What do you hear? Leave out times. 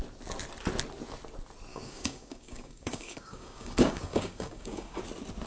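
A cardboard gift box being opened by hand: tape pulled off its side and the packaging rustling and crinkling, with a few sharp taps and knocks scattered through.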